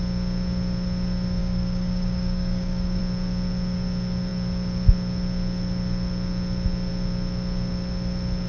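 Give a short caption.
Steady electrical mains hum with a faint high-pitched whine, unchanged across the picture cut.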